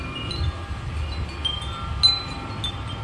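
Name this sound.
wind chime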